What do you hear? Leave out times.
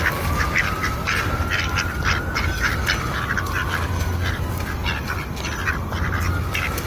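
Domestic ducks feeding in grass close by, their bills making many quick ticking, nibbling sounds, with occasional quacking.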